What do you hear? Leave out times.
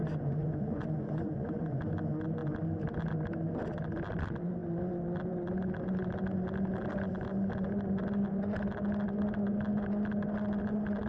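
Mountain bike rolling fast on wet asphalt.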